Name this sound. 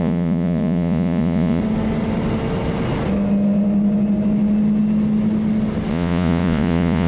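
race car engine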